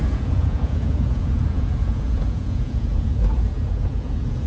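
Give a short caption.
Minibus running on the road, heard from inside the cabin.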